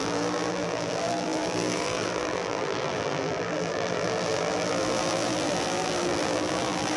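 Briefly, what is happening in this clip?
A pack of USAC Silver Crown open-wheel race cars racing on a dirt oval: many engines at high revs together, their pitch rising and falling as the cars lap past.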